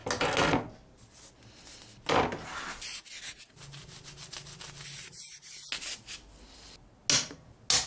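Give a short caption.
Small metal cabinet hardware being cleaned and handled on a wooden board: scattered scraping and rubbing strokes.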